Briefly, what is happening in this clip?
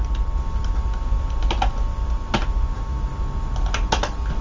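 Typing on a computer keyboard.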